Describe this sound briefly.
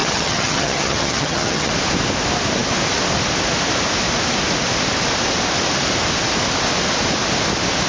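Iguazu Falls: the steady, loud rush of a huge volume of water plunging into a mist-filled gorge, an even wash of noise with no breaks.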